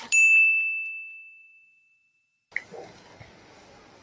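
A single bright ding: one clear chime tone that strikes sharply and rings out, fading over about a second and a half.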